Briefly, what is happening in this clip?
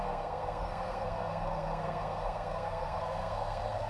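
Steady, loud motor noise and air rushing past a radio-controlled model jet in flight, picked up by a camera riding on the plane.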